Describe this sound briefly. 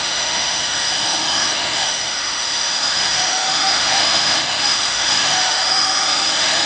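Sport motorcycle engine heard from on board, its note rising and falling several times as the bike pulls away and speeds up through the gears. Wind and road noise build as speed rises.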